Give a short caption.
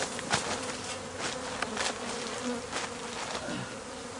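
A large swarm of Africanized honey bees (killer bees) buzzing around their nest, a steady low hum that holds the whole time. Many short clicks and knocks are scattered through it.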